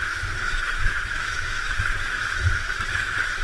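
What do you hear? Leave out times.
River water rushing over and below a small weir, heard from a kayak's deck as a steady churning hiss, with irregular low thumps as the kayak is paddled through the choppy outflow.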